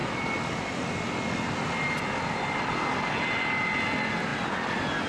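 BAC One-Eleven airliner's Rolls-Royce Spey turbofans running on final approach and flare: a steady jet rumble with a high whine that slides slowly down in pitch and grows louder toward the middle as the jet nears. A sharp click comes at the very start.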